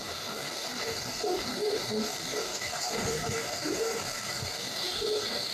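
Wet fry beef stew sizzling and bubbling in a steel pot on a gas burner: a steady hiss with many small scattered pops.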